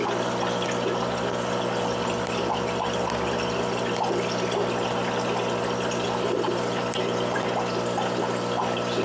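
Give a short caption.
Aquarium water trickling and bubbling steadily over a low hum, with many small pops throughout.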